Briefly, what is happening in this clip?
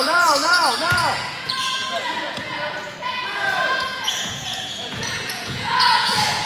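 Basketball bouncing on the court floor as it is dribbled and played, under spectators' and players' voices and shouts that carry on without a break.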